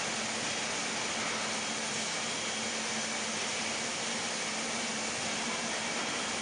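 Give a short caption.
Water pouring in a steady stream from a flow meter's outlet into a plastic bucket of water: a constant rushing splash, with a steady low hum underneath.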